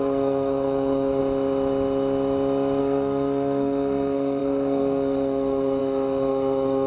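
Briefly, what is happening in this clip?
BMW K1200R Sport's inline-four engine and exhaust running at a steady speed under way.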